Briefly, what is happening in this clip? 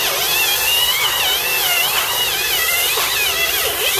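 Handheld cordless power scrubber spinning a round brush over foamed cloth car-seat upholstery: a steady motor whine with a wavering high squeal.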